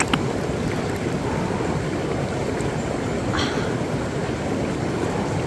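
Hands digging through loose soil and leaf litter: two light clicks just after the start and a brief rustling scrape about three and a half seconds in, over a steady background hiss.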